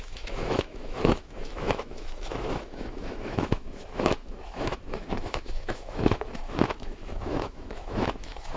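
Colourful shaved ice being bitten and chewed close to a clip-on microphone, and broken off the mound by gloved hands. The crunches come several a second, sharp and irregular.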